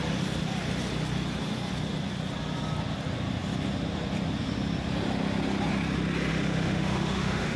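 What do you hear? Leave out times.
A steady low engine drone, like a motor vehicle running nearby.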